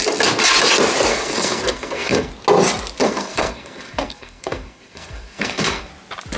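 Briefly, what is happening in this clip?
Cardboard figure box opened from the bottom and a clear plastic blister tray slid out by hand.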